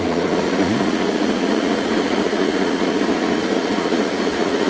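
Electric stand mixer's motor running steadily, its beaters kneading a flour-and-water dough in the bowl.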